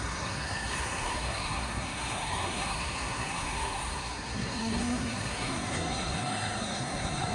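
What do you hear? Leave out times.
Acmyslat electric heat gun running, its fan blowing a steady rush of hot air.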